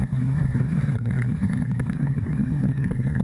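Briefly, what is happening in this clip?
A vehicle's engine running steadily at a constant pitch while moving, with a continuous drone of road and wind noise.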